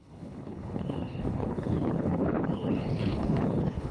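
A handful of short, high whistled bird calls over a low wind rumble, with a few faint clicks.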